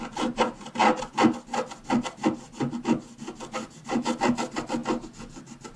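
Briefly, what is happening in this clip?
Pointed wooden stylus scratching the black coating off a scratch-art card in quick, short, repeated strokes.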